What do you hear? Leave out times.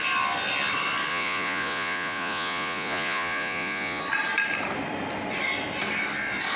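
Double-sided thickness planer with spiral cutter rollers running and planing wooden boards: a steady loud machine whine over the rush of cutting.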